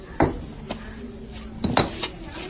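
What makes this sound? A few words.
concrete blocks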